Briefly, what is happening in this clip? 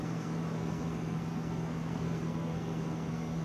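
Steady hum of room air conditioning, an even hiss with a low drone held at one pitch.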